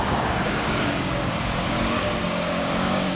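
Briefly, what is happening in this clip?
Pickup truck's engine running steadily under load as it drives across rough ground, over a continuous noisy rush.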